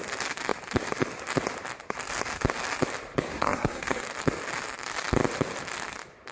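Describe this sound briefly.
Superior Fireworks 'Attractive' 36-shot, 25 mm consumer fireworks cake firing.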